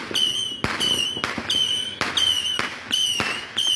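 300-shot missile firework battery firing small rockets one after another. Each shot is a sharp pop followed by a short high whistle that dips slightly in pitch, about five in a row, a little more than one a second.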